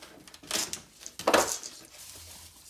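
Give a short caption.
Hands handling natural-fibre rope and masking tape on a wooden workbench.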